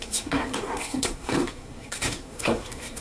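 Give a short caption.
Foil trading-card pack wrappers crinkling and crackling as they are picked up and handled.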